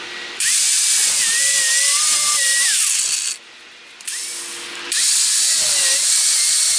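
Angle grinder with a cutoff wheel starting up and cutting through a fiberglass fishing rod handle, twice for about three seconds each. The motor whine drops away briefly about three and a half seconds in and rises again before the second cut.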